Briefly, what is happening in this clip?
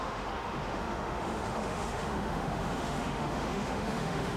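Steam locomotive 48151, an LMS Stanier 8F 2-8-0, approaching under steam and passing close by, growing louder.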